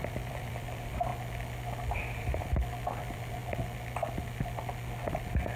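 Newborn sucking on a baby bottle: soft clicks and smacks about once a second, over a steady low hum.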